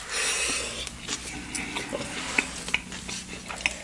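Close-miked chewing of a soft pork carnitas taco in a tortilla: small wet mouth clicks and smacks over a low steady hum.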